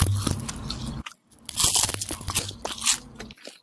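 Close-up crunching of a crisp sesame-filled seaweed sandwich snack as it is bitten and chewed, in two bouts with a short pause a little over a second in.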